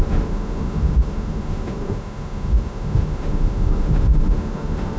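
Steady deep rumble of a moving car's engine and tyres, heard from inside the cabin through a dashcam microphone.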